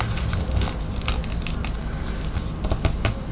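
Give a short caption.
A sheet of paper rustling and crinkling as it is folded and creased by hand into a paper airplane, with scattered sharp clicks and scrapes, over a steady low hum.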